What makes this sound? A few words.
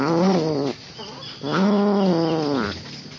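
cat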